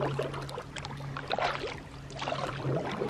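Kayak paddle strokes: water swishing and dripping off the blades in uneven splashes about once a second, over a steady low hum.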